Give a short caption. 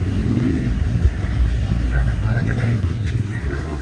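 Street ambience: a steady low rumble of passing traffic and motorbikes.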